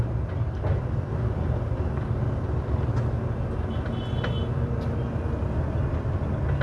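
Steady low rumble of a Volvo coach on the move, heard from inside the cabin: engine and road noise.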